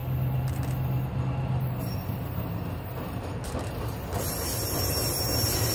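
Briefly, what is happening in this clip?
Two SEPTA diesel locomotives running light past at close range.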